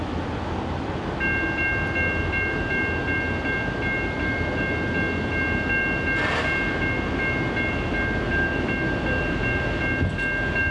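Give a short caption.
Two EMD GP39-2 diesel locomotives approaching with a steady low engine rumble, their horn sounding the grade-crossing signal: two long blasts.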